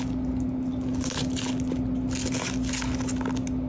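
A fork clinking and scraping on a plate as it spears crisp lettuce, in a few short crackly bursts about a second in and again past the middle.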